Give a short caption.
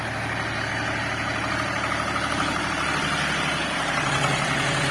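John Deere 5050D tractor's three-cylinder diesel engine running steadily under load as it drives a rotary tiller through wet paddy mud.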